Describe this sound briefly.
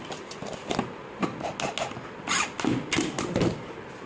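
Scattered knocks, taps and clicks of laminated wooden boards being handled and fitted together on a work table.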